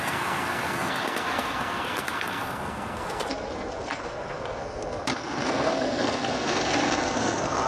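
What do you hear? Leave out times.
Skateboard wheels rolling on concrete with a steady rushing sound, broken by a few sharp clacks of the board.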